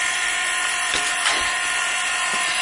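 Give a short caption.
Electric tire regrooving iron cutting new grooves into a truck tire's tread. A steady electrical hum runs throughout.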